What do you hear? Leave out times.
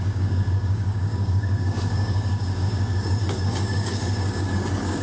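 A freight train of covered wagons passing at low speed.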